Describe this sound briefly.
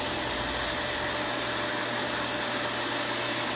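Electric 110-volt inflation pump running steadily in deflate mode, with a steady whine over its air noise, sucking the air out of an inflatable paddle board.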